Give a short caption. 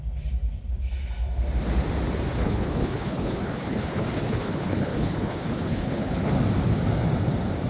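A low rumble.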